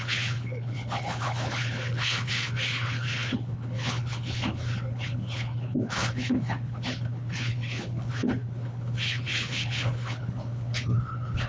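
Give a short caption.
Scouring sponge scrubbing a white laminate shelf in repeated rubbing strokes, with a few sharp knocks in between.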